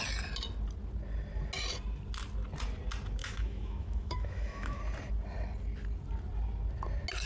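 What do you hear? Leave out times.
Eating panipuri at close range: utensils clinking against dishes and crisp puri shells crunching, with scattered sharp clicks, a few of them louder, over a steady low hum.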